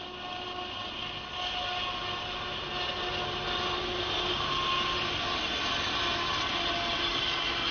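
Norfolk Southern freight train rolling by. The rail noise grows louder over the first couple of seconds and then holds steady.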